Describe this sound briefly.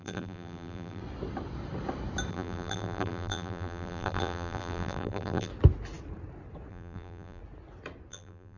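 A metal spoon stirring soup in a glass bowl, clinking against the glass several times.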